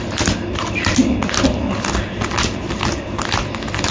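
Foil Pokémon booster pack wrappers crinkling as a stack of packs is handled and sorted by hand, a run of irregular light crackles.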